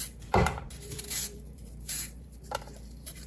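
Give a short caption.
Irregular handling noises on a kitchen counter: packaging being torn and crinkled, mixed with sharp knocks of items set down on a wooden cutting board.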